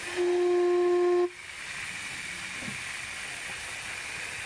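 Miniature steam locomotive's whistle giving one steady blast of about a second, which cuts off sharply, over a constant hiss of escaping steam. The hiss carries on as the engine starts away with steam blowing from its cylinders.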